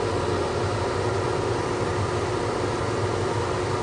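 Steady hiss of a running blower fan with a low, even hum underneath.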